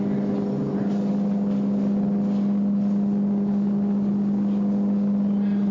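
Loud, steady mechanical drone: a constant low hum with overtones that holds the same pitch and level throughout.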